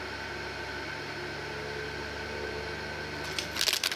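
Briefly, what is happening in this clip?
Shark DuoClean Lift-Away upright vacuum running and sucking up crunchy granules and beads from a mat: a steady motor hum broken by several bursts of crackling, with single sharp ticks of debris hitting the head between them.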